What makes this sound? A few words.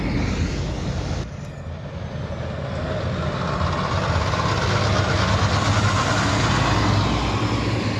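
truck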